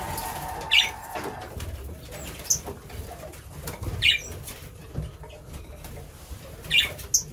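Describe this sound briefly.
Small aviary songbirds, finches and canaries, giving short scattered chirps, with a few bursts of wing flutter as they fly about.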